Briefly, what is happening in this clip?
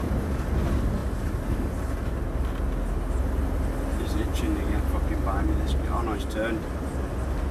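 Lorry cab interior while driving: a steady low rumble of the truck's diesel engine and road noise.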